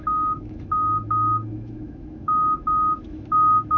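Car's proximity (parking-sensor) warning beeping: repeated pairs of short high beeps, about one pair a second, a false alarm since nothing is near the car.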